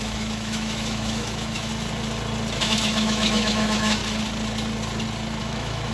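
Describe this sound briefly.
Zenoah SR110 self-propelled 11-horsepower engine chipper-shredder running steadily.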